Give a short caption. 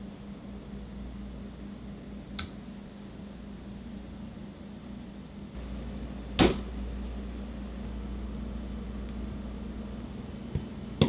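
Knife work on a plastic cutting board as a raw pork loin is trimmed and sliced into thick cutlets.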